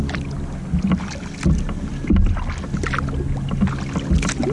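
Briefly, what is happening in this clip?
Kayak paddling.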